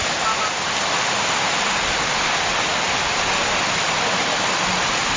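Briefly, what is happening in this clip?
Waterfall cascading down rock into a pool: a steady, loud rush of falling water.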